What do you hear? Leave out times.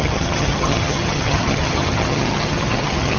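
Steady rush of a partly frozen river, its water running between shelf ice and floating slush ice.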